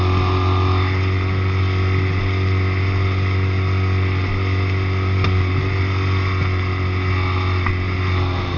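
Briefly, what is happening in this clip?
Small outboard motor pushing an inflatable dinghy, running at a steady pitch.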